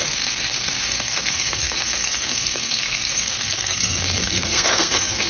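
Salmon fillets searing in butter in a nonstick frying pan, sizzling steadily. A brief louder noise comes near the end.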